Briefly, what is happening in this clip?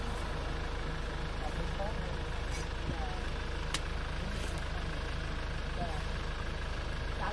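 Outdoor traffic ambience: a steady low rumble.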